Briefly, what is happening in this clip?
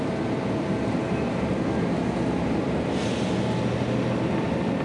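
Inside a KiHa 200 diesel railcar under way: a steady diesel engine hum over wheels running on the rails.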